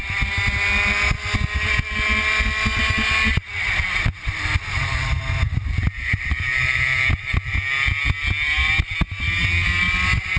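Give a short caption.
Racing kart engine heard from on board at speed, its pitch climbing in long rising sweeps as it accelerates and dropping back as it slows for corners, several times over.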